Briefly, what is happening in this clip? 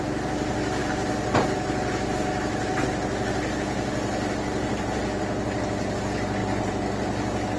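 Washing machine drum spinning.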